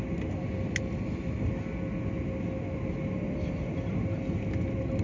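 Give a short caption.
Steady cabin noise of a jet airliner on its descent to land, heard from a window seat by the wing: an even rumble with a constant engine hum tone.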